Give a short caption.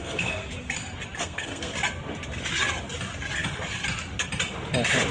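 A steel trowel scraping over wet cement mortar on a concrete slab as it spreads and smooths it: faint scraping made of many short, irregular scrapes.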